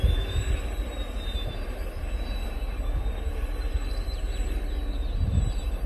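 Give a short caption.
Coal hopper wagons at the tail of a freight train rolling away along the track.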